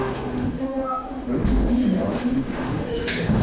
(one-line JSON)
{"title": "Zürich West, Schweiz - Wurst & Moritz", "date": "2014-12-31 12:30:00", "description": "Wurst & Moritz, Hardstr. 318, 8005 Zürich", "latitude": "47.39", "longitude": "8.52", "altitude": "409", "timezone": "Europe/Zurich"}